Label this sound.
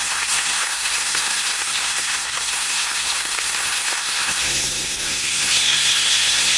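frying pan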